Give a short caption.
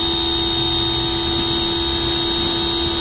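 Electric Ryobi pressure washer's motor and pump running with a steady high whine while the gun sprays water.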